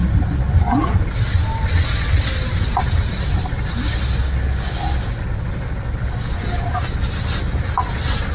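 A steel knife cuts down through a soft block in a stainless-steel bowl. Its blade strikes the bowl with two short metallic clinks, about two and a half seconds in and again about seven and a half seconds in, over a low steady rumble.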